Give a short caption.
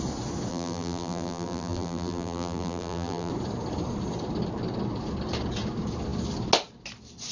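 Compressed air hissing out of a low-noise oil-less air compressor's tank as it is bled empty before repair.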